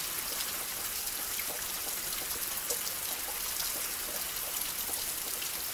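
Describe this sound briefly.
Steady rain falling: an even hiss with many small drop ticks, unchanging throughout.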